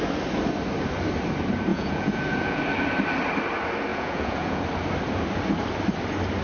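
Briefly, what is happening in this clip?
Rebuilt Bulleid Pacific steam locomotive 34052 moving slowly, with a steady hiss of steam and an even clicking of wheels over the rail joints.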